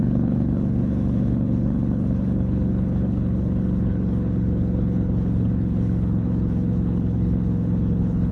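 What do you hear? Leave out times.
Triumph Scrambler 1200 XC's parallel-twin engine, raw and close.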